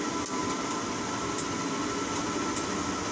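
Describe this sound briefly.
Tower crane heard from inside its operator cab: a steady mechanical hum with a steady whine over it while the hoist lowers a concrete bucket, with a few faint ticks.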